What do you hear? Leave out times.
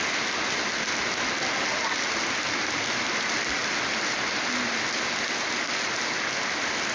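Heavy rain pouring steadily onto a puddled dirt yard and trees, an even, dense hiss.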